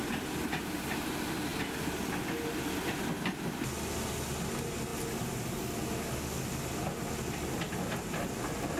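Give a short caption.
CAT 320D2 hydraulic excavator's diesel engine working under load while its steel bucket scrapes and breaks up worn asphalt, with steady clattering and scraping of asphalt chunks.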